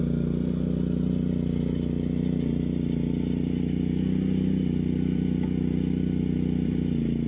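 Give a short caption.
Boxer 320 mini skid steer's engine running steadily close by.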